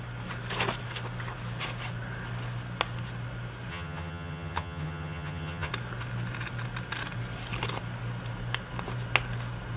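Paper and stickers being handled and repositioned in a planner: scattered light rustles, taps and small clicks, with the occasional sharper tick, over a steady low hum.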